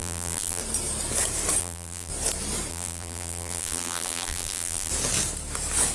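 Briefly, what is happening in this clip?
Rustling, scraping and irregular clicks and knocks of a body-worn camera rubbing against the wearer's uniform as he moves about, over a steady low hum.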